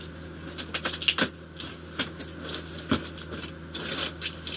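Cardboard shipping box being worked apart by hand: irregular scrapes, creaks and a few sharp crackles, over a steady low hum.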